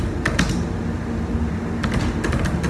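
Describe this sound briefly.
Typing on a computer keyboard: a continuous run of irregular key clicks, fairly faint.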